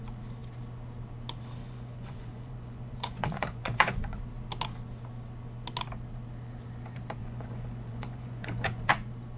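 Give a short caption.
Scattered clicks of a computer mouse and keyboard, irregular and fairly faint, with a few quick clusters, over a steady low hum.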